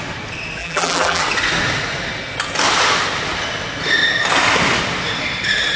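Badminton rackets striking shuttlecocks and footfalls on the court floor: several sharp hits, each followed by an echo from the large hall.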